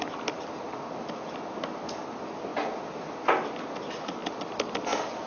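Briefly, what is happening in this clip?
Light, scattered taps and clicks of a stylus writing on a tablet over steady room hiss.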